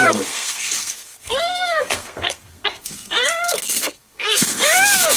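Ten-day-old kitten mewing: four short, high cries about a second and a half apart, each rising and then falling in pitch.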